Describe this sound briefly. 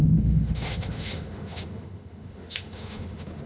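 Paper collage pieces being handled and rubbed flat onto a journal page by hand.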